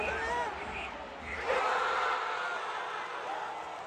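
Football stadium crowd and nearby fans shouting as a goal goes in, rising suddenly to a roar about two seconds in with a long held yell, then easing off.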